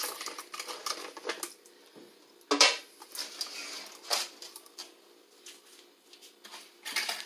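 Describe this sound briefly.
Plastic end cap of a reverse-osmosis membrane housing being worked loose and unscrewed: an irregular run of clicks, knocks and scrapes of hand tool and hard plastic.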